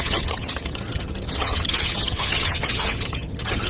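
Clear plastic bag around a fidget spinner crinkling as it is turned over in the hand, an irregular run of small crackles.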